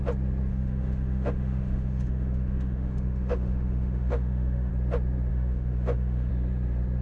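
Truck engine running steadily, heard inside the cab as a low even drone, with a few short sharp clicks at irregular intervals.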